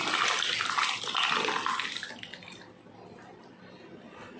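Pot of sambar, vegetables in tamarind water, boiling hard with busy bubbling and splattering as mashed toor dal drops in. About halfway through the bubbling grows much quieter.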